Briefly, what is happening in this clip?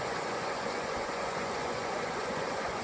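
Fast-flowing trout stream rushing over shallow riffles and rocks, a steady rush of water.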